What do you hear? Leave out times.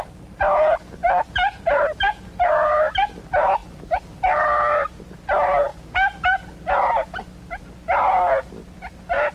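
Beagles baying as they run a rabbit's fresh trail.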